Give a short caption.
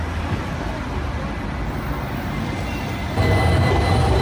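AnsaldoBreda Sirio low-floor tram running past close by on street track: a low rumble of wheels on rails under a steady high whine.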